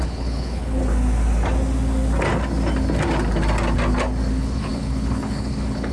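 Excavator's diesel engine running with a steady low hum, with repeated metallic clanks and knocks of the bucket working rock and soil.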